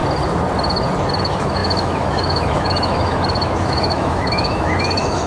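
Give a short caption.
Outdoor ambience with bird calls.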